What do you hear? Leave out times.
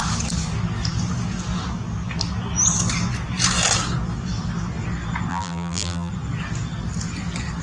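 Small sharp clicks and taps as a baby macaque picks at and mouths a mossy stone.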